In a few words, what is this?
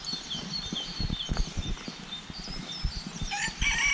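rooster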